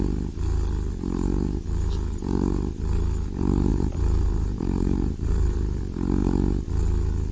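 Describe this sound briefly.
Kitten purring close up.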